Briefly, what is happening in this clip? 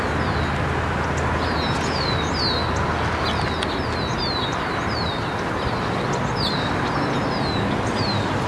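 Steady rumble of a slow-moving ballast train shoving back along the track, with a songbird chirping over it again and again in short downward-sliding notes.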